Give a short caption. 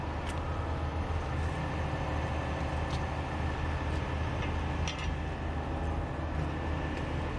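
Medium-duty wrecker's engine running steadily at a constant speed, with scattered sharp clicks.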